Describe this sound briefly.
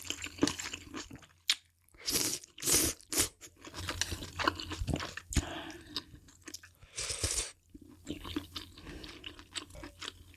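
Close-miked eating of malatang: several loud slurps of noodles and tofu skin from a spoon, between stretches of wet, crunchy chewing.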